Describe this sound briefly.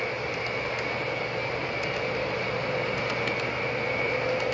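Traditional O gauge model freight train of double-stack container well cars rolling past on three-rail track: a steady rumble and hiss of the wheels with two faint steady whining tones and light ticks.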